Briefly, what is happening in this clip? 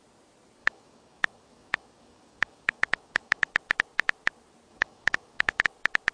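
Key-press clicks of a phone's on-screen keyboard during typing: a short click for each tap, coming in quick irregular runs broken by brief pauses.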